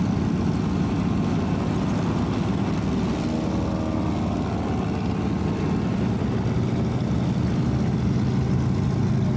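Propeller-driven triplanes' piston engines droning steadily in flight.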